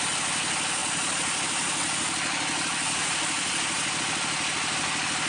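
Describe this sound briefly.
Sawmill bandsaw running and cutting lengthwise through a teak log: a steady, loud machine hum with a continuous hiss of the blade in the wood.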